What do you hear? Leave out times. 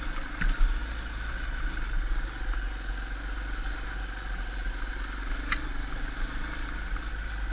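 Small dirt bike engine running steadily while riding a rough single-track trail, under a heavy low rumble, with a few sharp knocks and rattles from the bumps.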